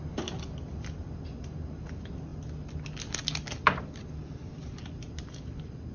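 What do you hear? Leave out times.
Sterile packaging crinkling and peeling open.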